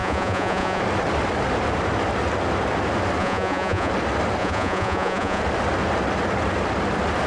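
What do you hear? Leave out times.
Boeing 737-700's CFM56-7B jet engines running at idle as the airliner taxis, a steady rushing hum with no spool-up.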